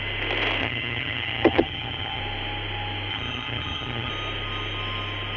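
Open air-to-ground radio channel from the Apollo 9 spacewalk: steady hiss over a low hum, with two short clicks about one and a half seconds in.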